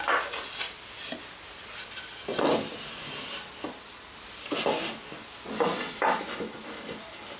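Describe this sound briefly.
Wooden boards being handled on a workbench: chestnut and white chipboard panels set down, shifted and fitted together, giving about a dozen irregular knocks and clatters with rubbing between them.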